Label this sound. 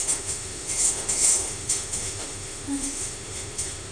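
kitchen utensils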